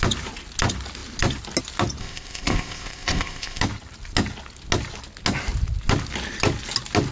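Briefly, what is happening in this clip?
Lovaglio RS7 large fixed-blade knife chopping into a dead, dry oak branch.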